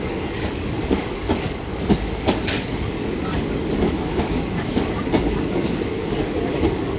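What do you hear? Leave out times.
Indian Railways express passenger coaches rolling past as the train pulls out of the station. The wheels clack irregularly over rail joints above a steady low rumble.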